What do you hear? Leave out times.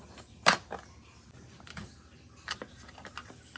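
Hard crab shells clicking and knocking against each other and a plastic tub as they are handled and set in place.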